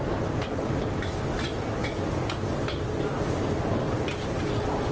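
Metal spatula scraping and clinking against a wok, about two strokes a second at first and fewer later, over the steady sizzle of egg and noodles frying.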